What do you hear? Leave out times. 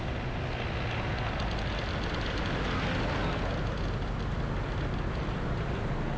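Steady vehicle noise from riding through city traffic.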